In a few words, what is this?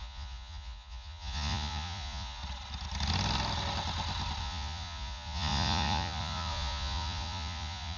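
motorcycle engine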